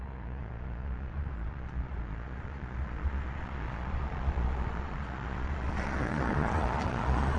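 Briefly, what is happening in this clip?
Road traffic noise.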